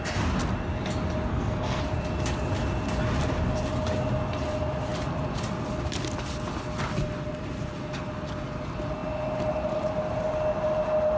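Footsteps going down metal grating stairs and then onto packed snow, with scattered sharp knocks, over a steady mechanical whine that grows louder near the end.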